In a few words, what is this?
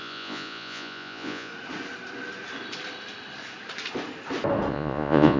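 train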